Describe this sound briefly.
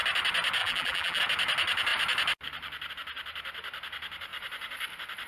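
Spirit box (SB7) sweeping through radio stations: choppy static in rapid, even pulses.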